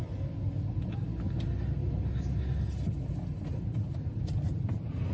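Low, steady rumble of a small car's engine and tyres, heard from inside the cabin as it drives slowly along a street.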